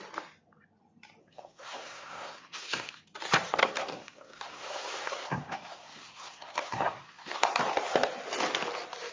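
Paper rustling and crinkling as notebook pages are turned and handled, with scattered sharp clicks and knocks.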